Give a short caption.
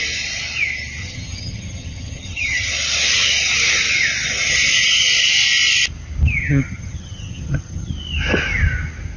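Loud, steady insect buzzing.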